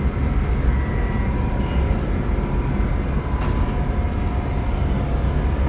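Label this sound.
ambient noise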